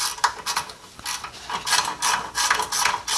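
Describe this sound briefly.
Ratchet wrench clicking in quick back-and-forth strokes as it loosens a bolt holding the parking brake cable to the rear brake backing plate.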